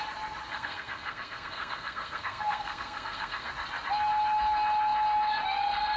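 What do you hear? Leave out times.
Sound-fitted (DCC) O gauge model steam locomotives: several steam-whistle blasts, two of them long, over steady chuffing and running noise on the track.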